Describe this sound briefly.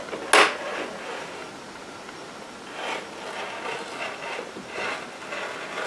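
Rotary cutter blade rolling slowly along a curve through fabric on a cutting mat: faint, uneven scraping strokes.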